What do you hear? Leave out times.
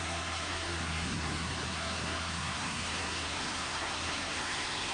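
Boat engines running hard under heavy load as long-tail boats push upstream through a sluice gate against a strong current, over the rush of fast, churning water. The engine pitch holds steady.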